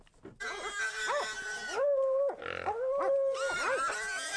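Feral hog squealing, held by catch dogs: long, loud high-pitched squeals broken by short rising-and-falling cries, starting about half a second in.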